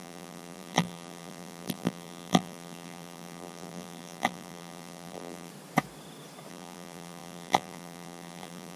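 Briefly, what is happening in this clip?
Chopping with a hand tool.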